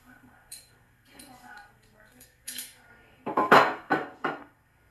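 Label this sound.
pistol slide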